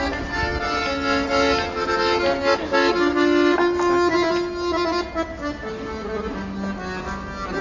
accordeon player in pedestrian underway, st. gallen
a young accordeon player, partly in duet with building site. recorded sep 18th, 2008.
Saint Gallen, Switzerland